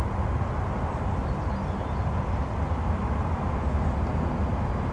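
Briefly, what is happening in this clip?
Road traffic noise.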